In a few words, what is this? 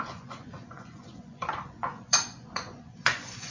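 spoon and bowl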